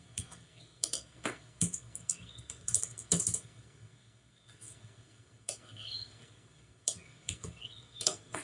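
Typing on a computer keyboard: irregular runs of keystroke clicks, with a pause of a second or two in the middle.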